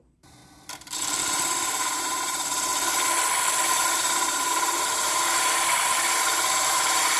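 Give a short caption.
A lathe-mounted sanding disc spinning, with a segmented wood-and-silver pencil blank pressed against its abrasive face: a steady whirring rasp of wood being sanded flat.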